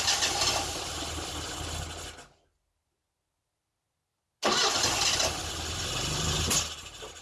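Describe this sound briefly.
Classic Mini's A-series four-cylinder engine being started in two attempts.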